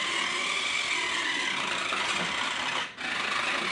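Toy RC car's small electric motor whirring and its tyres scrubbing as it spins in circles, with a brief drop-out about three seconds in.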